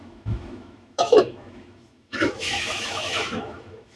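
Pot lids being handled on a gas stove: a glass lid knocks and clinks against a steel pot, then a longer rasping noise follows, like metal lid scraping.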